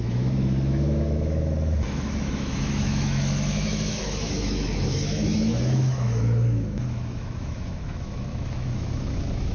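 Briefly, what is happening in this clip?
A four-wheel-drive's engine working over a rough off-road track.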